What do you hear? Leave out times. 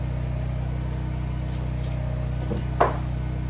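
Steady low hum of a home backup generator's engine running during a power outage.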